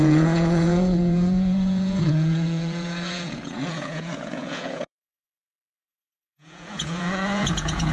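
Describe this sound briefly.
Rally cars at full power passing on a gravel stage. The engine revs hard with quick gear changes that step the pitch up and down.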